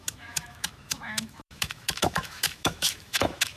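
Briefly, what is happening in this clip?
Meat cleaver chopping a raw duck carcass, bones included, on a wooden chopping block.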